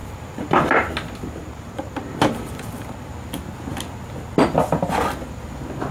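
A few scattered light metallic clicks and clatters as battery-charger clip leads and wires are handled at a small motorcycle battery's terminals, the busiest stretch a little after four seconds in.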